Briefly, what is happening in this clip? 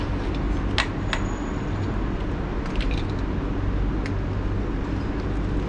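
A steady low hum, with a few light clicks of wire connectors and a controller being handled.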